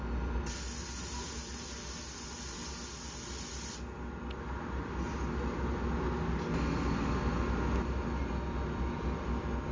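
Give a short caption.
NJ Transit commuter train coaches rolling past at close range: a steady rumble of wheels on rail.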